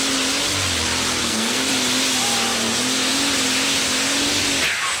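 Super stock pulling tractor's turbocharged diesel engine running flat out as it drags the weight-transfer sled, a loud roar with a wavering engine note. About five seconds in the sound drops away sharply as the throttle comes off at the end of the pull.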